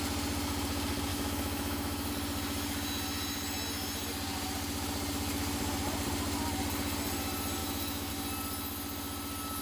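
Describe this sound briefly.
Band sawmill running steadily, its drive humming without a break, while the band saw blade rips teak boards.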